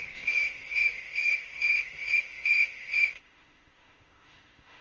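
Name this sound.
cricket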